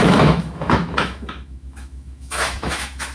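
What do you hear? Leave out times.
Plastic water-container drawer of an Indesit IDC8T3 condenser tumble dryer being handled and pushed back in.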